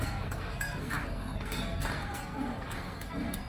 Kangding Rd., Wanhua Dist., Taipei City - Traditional temple festivals
Traditional temple festivals, Binaural recordings, Sony PCM D50 + Soundman OKM II, ( Sound and Taiwan - Taiwan SoundMap project / SoundMap20121115-9 )
15 November 2012, 12:19